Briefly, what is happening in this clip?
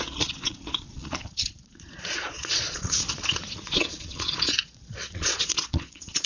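Close-miked crunching and chewing of sauced fried chicken: the crisp coating cracking as it is torn apart by hand and bitten, with wet chewing, a dense run of crackles with no pause longer than a moment.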